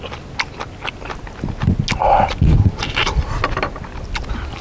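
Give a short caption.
A person eating braised kimchi with pork belly.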